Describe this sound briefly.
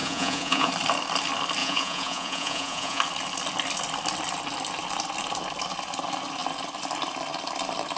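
Water pouring in a steady stream into a clear plastic tub holding a Toyota 4A-GE throttle body, filling it to submerge the part and its idle speed control valve for cleaning.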